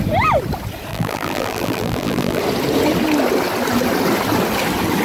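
Surf washing up on a sandy beach, a steady rush of breaking water. A brief high-pitched voice rises and falls about half a second in, with faint voices after.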